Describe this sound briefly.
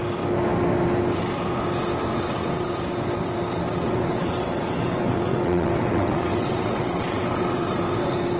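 Wood lathe hollowing a spinning Osage orange blank with a Sorby multi-tip hollowing tool's high-speed steel cutter: a steady scraping hiss over a constant hum.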